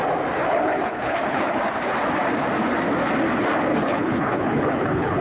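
A Dassault Rafale's twin Snecma M88 turbofans in afterburner during a hard display turn: steady, loud jet noise.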